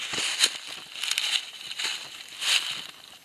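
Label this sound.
footsteps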